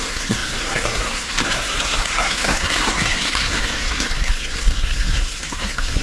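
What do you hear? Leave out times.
Steady trickling of a small stream.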